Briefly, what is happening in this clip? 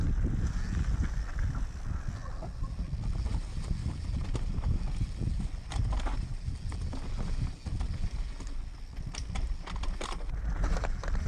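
Wind buffeting the mountain bike's camera microphone over the rumble and rattle of the bike riding down a rough dirt trail.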